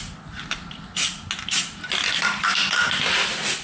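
Aerosol spray can hissing in several short bursts, then a longer spray from about halfway in until near the end, coating freshly welded steel to keep it from rusting.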